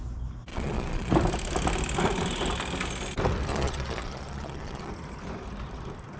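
Brompton folding bicycle passing close by at ground level, its small tyres rolling over gritty tarmac with many small crackles. The sound sets in suddenly about half a second in and fades slowly as the bike rides away.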